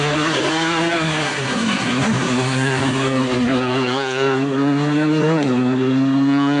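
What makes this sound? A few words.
rally car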